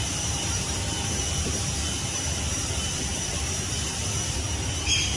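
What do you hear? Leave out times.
Steady forest ambience: a continuous high-pitched insect drone over a low rumble.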